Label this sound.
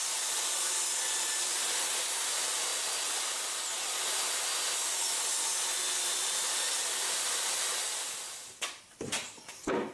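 table saw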